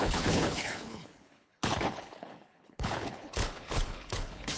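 Gunfire in a street shootout. A loud volley opens it and rings off, another hits a little before two seconds in, then a rapid string of shots starts about three seconds in.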